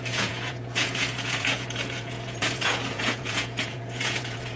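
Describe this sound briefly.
Aluminium foil crinkling and rustling in irregular bursts as it is folded by hand inside a metal cooker pot. A steady low hum runs underneath.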